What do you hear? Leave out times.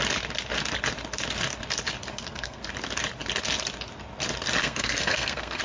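Crinkling of a snack bag of popcorn being pulled at and worked open by hand.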